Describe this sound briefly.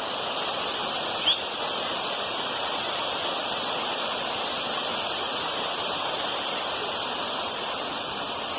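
Running water rushing steadily, as from a stream or the water flowing through trout tanks.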